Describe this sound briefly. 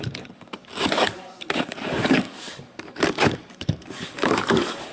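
A cardboard shipping case being handled and opened: irregular scrapes, knocks and rustles of the cardboard and its packing tape.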